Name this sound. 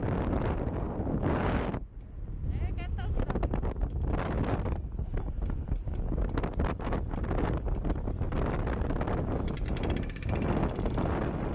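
wind noise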